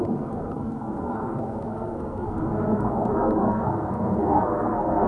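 O.S. .40 nitro glow engine of a radio-controlled model plane running steadily in flight, its buzz growing louder from about halfway through as the plane comes closer.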